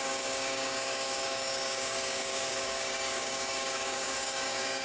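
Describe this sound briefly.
Steady hum of a powered-up CNC horizontal machining center (Okuma & Howa Millac 630H) standing idle with its spindle not running: several steady tones over a constant mechanical drone.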